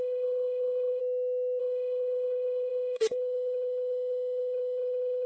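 A steady 500 Hz sine test tone for a left/right speaker check, played in the left channel and then switched to the right. A short loud click and a brief break in the tone mark the switch about three seconds in.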